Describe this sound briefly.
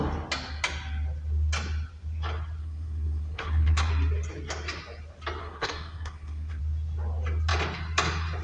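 Irregular metallic clicks, ticks and knocks of hand tools working on a car's underside, with a steady low hum.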